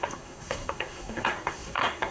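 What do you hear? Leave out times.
A utensil clicking and scraping against a mixing bowl as ingredients are stirred.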